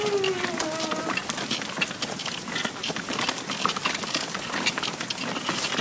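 A voice gives a short falling hum in the first second or so, then only faint scattered taps and scuffs of a child's balance bike and feet on paved sidewalk, near silence overall.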